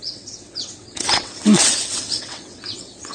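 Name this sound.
bird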